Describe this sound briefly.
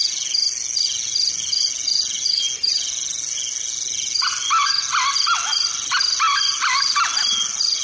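Outdoor nature ambience.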